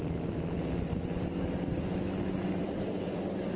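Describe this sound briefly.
XCitor paramotor trike's engine and propeller running steadily in flight, with its pitch drifting slowly in the first part.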